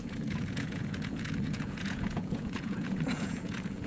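Alpine coaster sled running down its rails: a steady low rumble of the wheels with a continuous patter of small clicks and rattles.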